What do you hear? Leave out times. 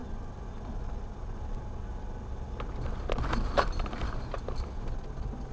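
Four-wheel-drive vehicle's engine heard from inside the cab as it creeps along a snowy trail, its low hum shifting in pitch a few times. Occasional knocks and rattles from the body.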